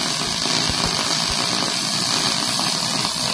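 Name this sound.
MIG welder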